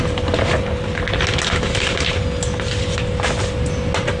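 Clear plastic bag crinkling and crackling on and off as it is pulled off a small label printer by hand.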